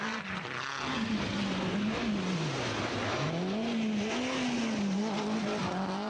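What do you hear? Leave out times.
Toyota Celica GT-Four rally car's turbocharged four-cylinder engine revving hard, its pitch rising and dropping again and again through the gear changes. This runs over a hiss of tyres and flung gravel, across several quick passes.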